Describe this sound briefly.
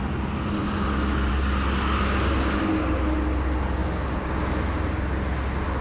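Road traffic on a busy road: a steady rumble of engines and tyres.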